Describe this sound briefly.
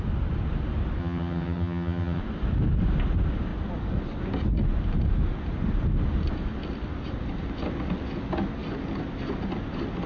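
Natural roof slates being cut and trimmed by hand with a slater's hammer (zax): scattered sharp taps and knocks over a steady outdoor rumble.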